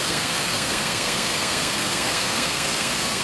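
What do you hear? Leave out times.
Small waterfall cascading over boulders in a mountain stream: a steady, even rush of falling and splashing water.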